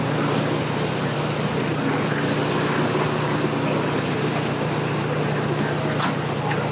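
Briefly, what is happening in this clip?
Steady low drone of an idling pickup truck engine.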